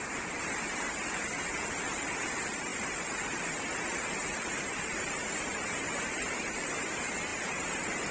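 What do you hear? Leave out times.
Floodwater rushing through an open dam spillway gate and down the spillway.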